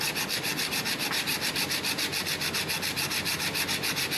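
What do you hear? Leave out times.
Iron blade scraped rapidly back and forth over the bare skull vault, rasping on bone as it scores the outline for opening the skull cap.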